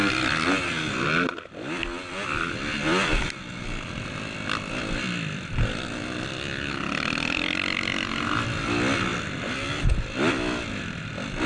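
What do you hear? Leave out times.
A Honda motocross bike's engine, heard from on the bike, revving hard and rising and falling in pitch through the gears. The throttle is chopped briefly a few times.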